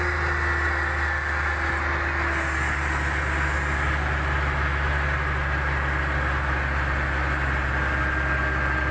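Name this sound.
motor grader engine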